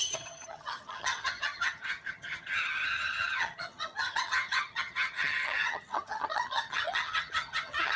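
A baby chick peeping in quick short calls, mixed with a person laughing.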